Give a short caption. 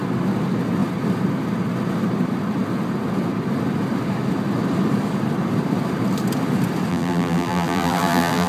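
Steady road and engine noise inside a car's cabin at motorway speed.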